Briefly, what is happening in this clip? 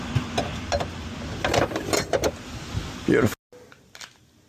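A string of sharp metallic clicks and clacks from a grey metal outdoor AC disconnect box being handled and closed up after power is restored, over a steady outdoor background hiss.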